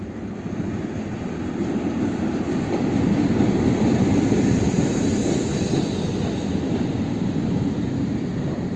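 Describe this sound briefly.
SM42 diesel locomotive hauling a freight train of flat wagons loaded with concrete sleepers past at low speed.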